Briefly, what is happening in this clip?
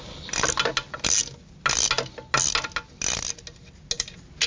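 Ratchet with a large Phillips driver bit clicking as it is worked back and forth to loosen the large base screws of a KitchenAid stand mixer.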